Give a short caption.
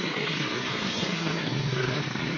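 Honda CD70's single-cylinder four-stroke engine idling steadily.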